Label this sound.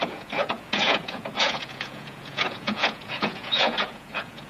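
rusty car body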